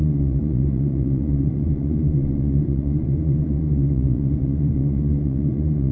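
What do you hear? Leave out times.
Steady cabin drone of a Boeing 737-800 in flight, heard inside the cabin over the wing: a deep rumble from its CFM56-7B engines and the airflow.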